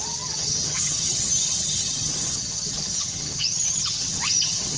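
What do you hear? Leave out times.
Forest ambience.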